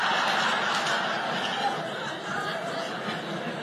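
Audience laughing after a punchline, loudest at first and slowly dying down.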